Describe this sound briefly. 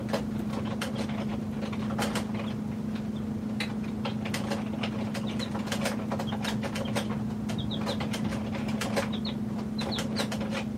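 Baby chicks scratching and pecking in straw bedding: many faint light clicks and rustles.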